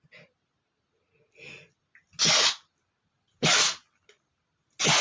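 A man sneezing three times in a row, each a loud, short burst, a little over a second apart, beginning about two and a half seconds in.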